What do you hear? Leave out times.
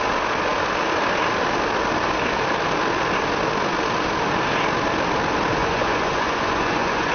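Steady in-car driving noise of a car on a wet road, engine and tyre noise picked up inside the cabin by a windscreen dashcam.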